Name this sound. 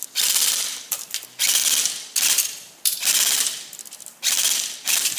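airsoft gun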